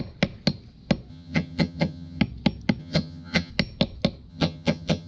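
Hammer striking a lead sinker on a wooden block, crimping it shut around a fishing net's lead line: quick light blows, about four a second, in short runs with brief pauses.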